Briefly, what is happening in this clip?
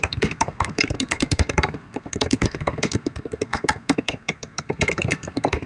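Typing on a computer keyboard.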